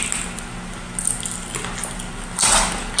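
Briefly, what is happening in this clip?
Close-up mukbang eating sounds: wet chewing and smacking on chicken feet adobo, with irregular clicks and crackles as fingers pick through rice on a woven bamboo tray.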